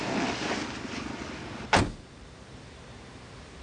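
A car door shutting with a single heavy thud about two seconds in, after a second or so of rustling movement.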